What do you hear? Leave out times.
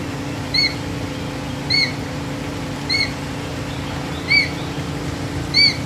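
A hawk calling over and over.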